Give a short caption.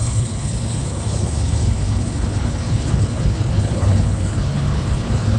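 Steady drone of propeller aircraft engines with a deep low rumble, played as part of a projection show's soundtrack.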